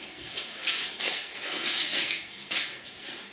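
The paper-foil wrapper of a block of butter crinkling and rustling as it is peeled off, in a series of short rustling bursts.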